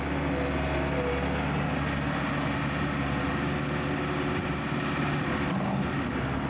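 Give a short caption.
Case 1845C skid steer's four-cylinder diesel engine running as the machine drives and works.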